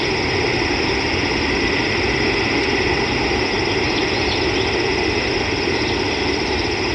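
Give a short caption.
Steady outdoor background noise: a continuous hum and hiss that doesn't change, with a few faint short chirps.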